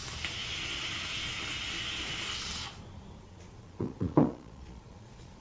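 Vape atomizer coil hissing steadily for about three seconds during a long draw, as it vaporizes thick high-VG e-liquid, then cutting off suddenly. About a second later, a few short breathy puffs as the vapor cloud is blown out.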